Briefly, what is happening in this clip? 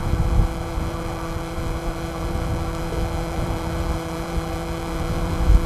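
Force1 F200C Specter quadcopter's brushless motors and propellers humming steadily at a fixed pitch, with wind rumbling over the microphone in gusts.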